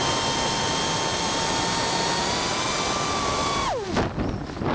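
DJI FPV drone's motors and propellers heard up close from a camera mounted on the drone: a steady high whine over a loud rush of air. Near the end the whine drops steeply as the motors slow, then comes back in short uneven revs.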